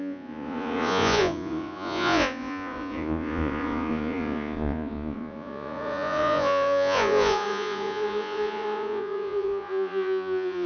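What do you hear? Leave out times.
Racing motorcycles passing at full speed one after another, about five in all: each is a sharp rush of engine sound whose pitch drops as it goes by.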